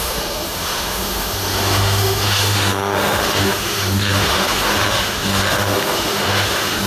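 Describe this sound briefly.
Electric RC helicopter (ALZRC Devil 380) in flight: steady whine of the motor and main rotor with a buzz.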